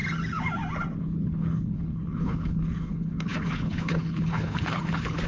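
A hooked fish splashing and thrashing at the water's surface from about halfway through, over a steady low hum.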